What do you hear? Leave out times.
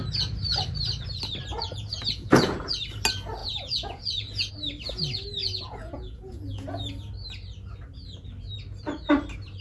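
Chickens clucking and chirping in quick, high calls.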